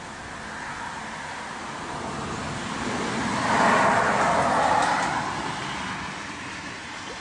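A car passing by, its tyre and engine noise swelling to a peak about three and a half to four and a half seconds in and then fading away.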